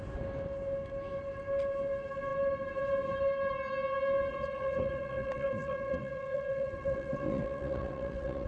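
Outdoor tornado warning siren sounding one steady, unwavering tone, swelling a little in the middle, with wind noise rumbling underneath. In tornado country such a siren is sounded to warn of a tornado.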